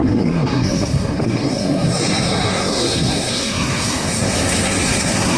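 Radio-controlled model airplane's engine running at low power as the plane comes in to land, a faint steady drone over wind noise. A sudden loud thump at the very start.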